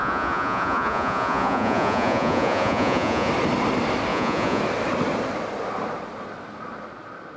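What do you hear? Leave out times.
Train running on the rails.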